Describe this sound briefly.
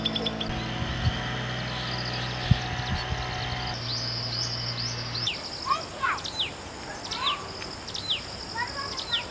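Rural ambience: insects trilling steadily.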